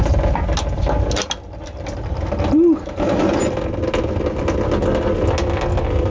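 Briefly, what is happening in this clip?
Hand tools working at the fuel filter's line fittings and bracket as the old filter is unfastened: irregular metallic clicks and scrapes over a steady low hum.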